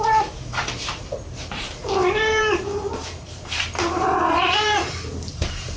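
Silver British shorthair cat meowing three times: a short call at the start, another about one and a half seconds in, and a longer, wavering meow about three and a half seconds in.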